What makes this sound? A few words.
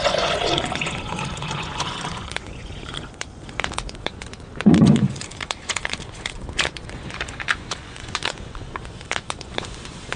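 thunderstorm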